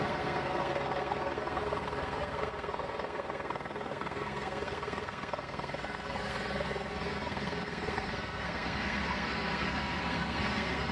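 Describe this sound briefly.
Piper PA-46-500TP Meridian's Pratt & Whitney PT6A turboprop running at low taxi power: a steady turbine whine with a propeller drone.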